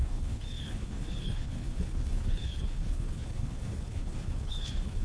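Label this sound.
bird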